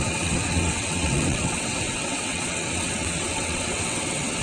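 A fishing boat's engine running steadily: a continuous low drone with a faint high whine above it.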